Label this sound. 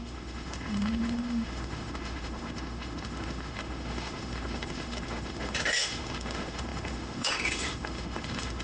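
cooking pot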